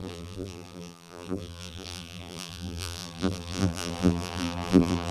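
A duster wiping a whiteboard in scuffing strokes, with a few sharp knocks in the second half.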